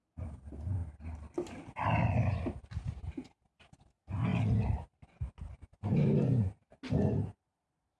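Dalmatian puppies growling while they play, in several short bursts of under a second each, the sound breaking off abruptly between them.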